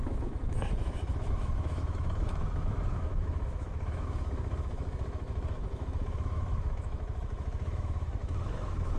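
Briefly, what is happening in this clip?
Motorcycle engine running at low speed while the bike rides over a rough grass and mud trail.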